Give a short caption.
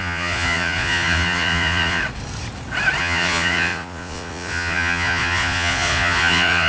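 Costco Max Power 1:5-scale toy-grade RC rock crawler driving, its electric drive motor and gears whirring in spurts that rise and fade with the throttle.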